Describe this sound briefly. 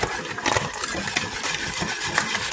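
Turkey bacon frying in hot grease in a skillet: a steady sizzling crackle, with a few sharp knocks of a utensil against the pan.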